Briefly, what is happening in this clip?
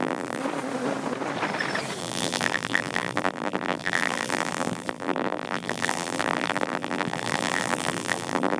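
Speedboat engine running under way, with wind buffeting the microphone.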